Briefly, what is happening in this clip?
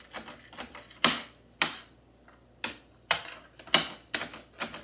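Kitchen knife chopping garlic cloves on a cutting board.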